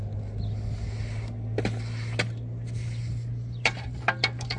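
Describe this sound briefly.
Scraping and knocking of hand concrete work: a bucket set down, cement mix dumped onto the roof slab and spread and smoothed by hand, in many short scrapes and knocks. A steady low hum runs underneath.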